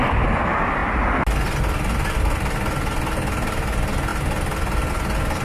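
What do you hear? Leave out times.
Street traffic.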